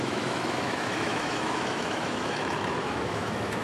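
Steady road traffic noise: motor vehicles running on the street, a continuous low rumble with no sharp knocks.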